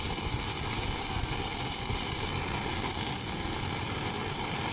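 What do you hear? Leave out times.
Gasless flux-cored MIG welding arc on steel plate, sizzling steadily through one continuous bead.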